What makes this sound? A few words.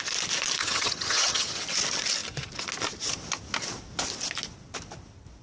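card pack wrapper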